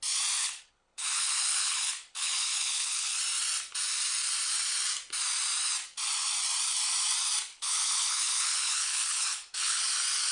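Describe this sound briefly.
Airbrush blowing air and paint through a homemade screen nozzle cap, spattering speckles for a granite effect.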